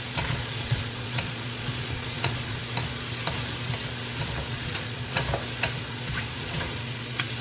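Sliced vegetables sizzling in a hot wok on high heat, stirred and tossed with wooden spatulas that knock against the pan every half second to a second.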